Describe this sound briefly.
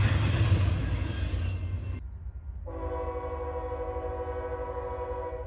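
Double-stack intermodal freight train rolling past, a steady rumble of wheels and cars.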